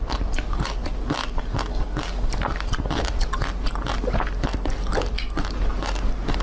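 Frozen basil-seed ice being bitten and chewed close to the microphone: a dense, irregular run of sharp crunches and crackles of breaking ice.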